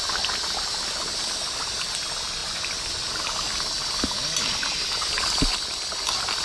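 A metal ladle stirring a thick curry in a metal cooking pot, knocking against the pot twice, with the second knock the loudest, over a steady background of faint crackling.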